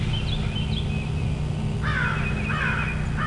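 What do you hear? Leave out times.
Wild turkey gobblers gobbling in three rattling bouts.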